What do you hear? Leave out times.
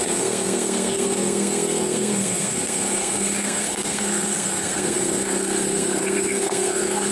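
Steady high-pitched chorus of crickets and other insects.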